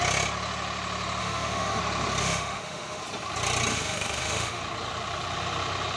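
Swaraj 744 FE tractor's three-cylinder diesel engine idling steadily; its note drops briefly about three seconds in, then picks up again.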